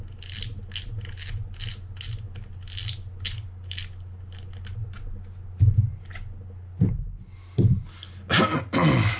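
Front drag knob of a Quantum Catalyst 40PTS spinning reel being unscrewed, its clicker giving a run of sharp, evenly spaced clicks, about three a second. After that come two louder knocks as the spool is handled and lifted off the shaft, and a rasping noise near the end.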